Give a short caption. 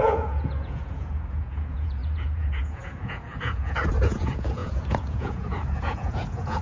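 German shorthaired pointer panting hard and fast, close to the microphone, out of breath from running after a ball.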